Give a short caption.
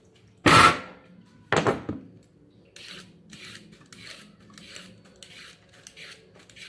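Carrots being peeled with a hand vegetable peeler.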